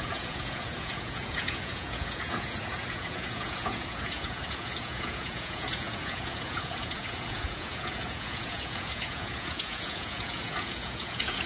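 Steady rain falling, an even hiss with scattered faint ticks of single drops.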